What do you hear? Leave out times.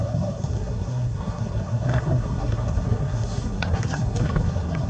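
A car driving slowly, heard from inside the cabin: a steady low rumble of engine and road, with a few faint clicks.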